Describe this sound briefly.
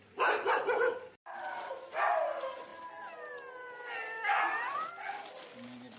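A dog barking in a quick series of short, sharp barks.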